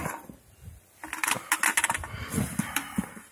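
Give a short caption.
A hiker's footsteps on a rocky trail: groups of scuffs and clicks as boots step down over rock and grit, with some light clinking among them.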